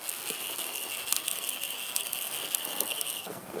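Fly reel's drag screaming steadily as a hooked Atlantic salmon runs and pulls line off, stopping suddenly about three and a half seconds in; it sounds like a heavy fish.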